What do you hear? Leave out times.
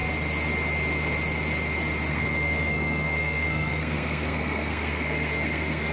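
Borewell drilling rig running steadily.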